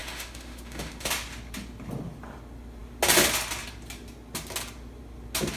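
Halved petite potatoes dropping off a wooden cutting board into a foil-lined roasting pan: scattered knocks and rustles of foil. The biggest clatter comes about three seconds in.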